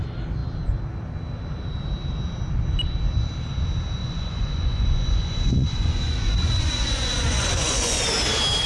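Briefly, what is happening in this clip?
High-pitched whine of the Freewing A-4 Skyhawk's 80 mm electric ducted fan.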